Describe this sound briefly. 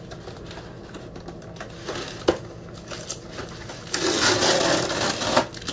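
A cardboard record mailer being handled and opened by hand: scattered taps, knocks and scrapes.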